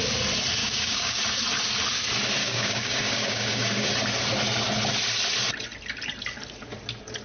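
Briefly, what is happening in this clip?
Kitchen tap running hard into a stainless steel sink, pouring over cooked thin noodles in a steel colander as they are rinsed.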